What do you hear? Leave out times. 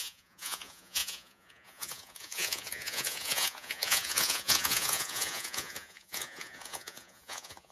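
Small plastic zip-lock bags of diamond painting drills crinkling as they are handled and gathered up, with a few short pauses.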